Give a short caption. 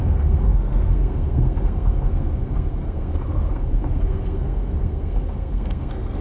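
Car driving slowly, heard from inside the cabin: a steady low engine and road rumble.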